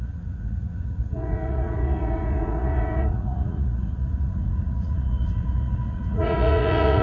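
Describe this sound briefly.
Horn of a GE Evolution-series freight locomotive, a Nathan Airchime K3LP, sounding for a grade crossing.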